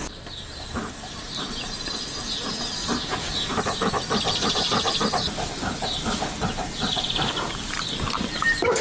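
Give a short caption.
Rural outdoor ambience: birds chirping on and off over a steady low background rumble.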